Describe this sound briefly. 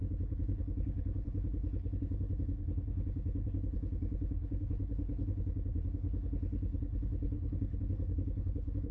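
Off-road vehicle driving along steadily: a constant engine drone and deep rumble with a continuous fine rattle.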